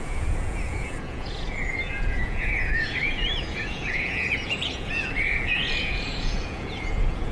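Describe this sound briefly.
Many small birds chirping and twittering, quick short calls over a steady background hiss.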